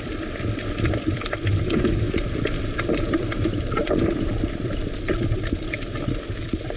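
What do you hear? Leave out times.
Sea water sloshing and splashing around a small fishing boat in rough water, over a steady low hum, with scattered knocks and clicks.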